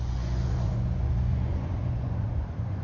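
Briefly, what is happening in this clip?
City street traffic.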